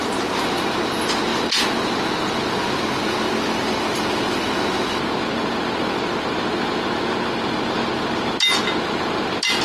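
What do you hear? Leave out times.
A mobile crane's engine running steadily, with sharp metallic clanks of steel on steel as the rebar load is rigged.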